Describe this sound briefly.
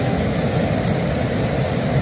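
Radio-controlled rock crawler climbing slowly up a rock crevice, its electric motor and gears working under load over a steady low rushing noise.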